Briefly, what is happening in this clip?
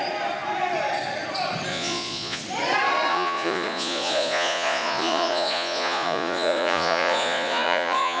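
Live basketball game sound in a gym: the ball bouncing on the hardwood, sneakers squeaking, and players and spectators calling out and talking.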